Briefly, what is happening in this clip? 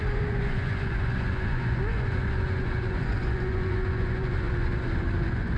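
2012 Kawasaki ZX-6R's inline-four engine breathing through an M4 Tech 1 aftermarket exhaust, running at a steady cruise with its pitch drifting slowly up and down. Heavy wind rush over the microphone runs underneath.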